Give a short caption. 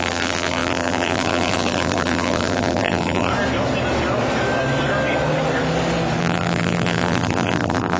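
WISSOTA Mod 4 four-cylinder dirt-track race cars running on the track, a steady engine note that slowly rises and falls, heard from the grandstand with voices mixed in.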